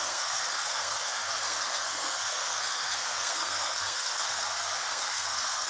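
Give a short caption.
Small waterfall falling in thin streams over rocks: a steady rush and splash of water.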